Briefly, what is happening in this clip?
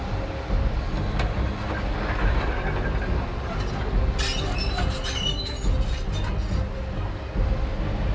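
A Case crawler excavator runs steadily, with a low diesel rumble, as it slews and lifts its arm.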